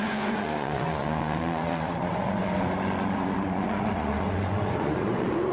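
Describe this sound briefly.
Drag racing car engine at full throttle, loud.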